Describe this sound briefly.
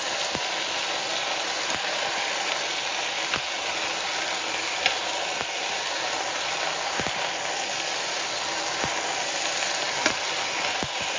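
Rice vermicelli and vegetables sizzling steadily in an oiled frying pan as they are stir-fried.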